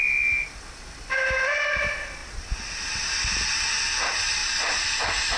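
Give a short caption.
Sound decoder of a Roco H0 model of the kkStB 109 steam locomotive.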